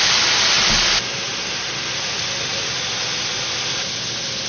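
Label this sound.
frying vegetables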